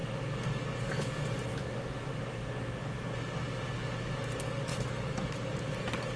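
Steady low background hum, with a few faint ticks as a vinyl LP jacket is handled.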